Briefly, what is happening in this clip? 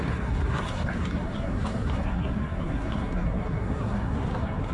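Shallow estuary water sloshing and swishing around legs as people wade slowly through it, over a steady low rumble.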